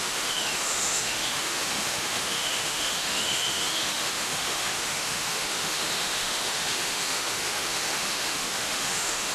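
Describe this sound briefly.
Waterfall falling steadily into a rock pool, an even rushing hiss, with small birds chirping in short bursts over it several times.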